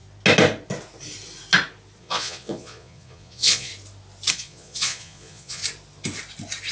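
Irregular knocks and light taps of kitchen prep work: a wooden spatula knocking in a frying pan of tomatoes, loudest about half a second in, then scattered light taps and scrapes as chopped herbs are gathered on a plastic cutting board.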